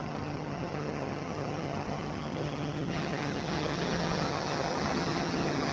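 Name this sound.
river rapids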